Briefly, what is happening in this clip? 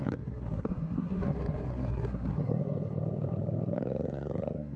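Yamaha XSR700's parallel-twin engine through an Akrapovic carbon full exhaust system with the dB killer removed, running loud under way. The exhaust note climbs in pitch and drops back about half a dozen times as the rider opens and closes the throttle.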